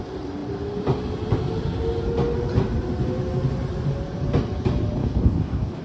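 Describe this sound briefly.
Nishitetsu 600 series electric train pulling away: its traction motors whine, rising steadily in pitch as it gathers speed, over the clack of wheels on rail joints. The sound fades as the train draws away.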